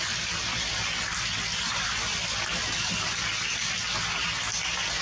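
Rain falling steadily on forest leaves, an even hiss with scattered drips ticking through it.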